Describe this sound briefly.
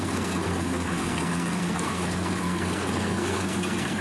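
Kubota DC70 crawler combine harvester's diesel engine and cutting and threshing machinery running steadily under load as it harvests ripe rice, a loud, even drone.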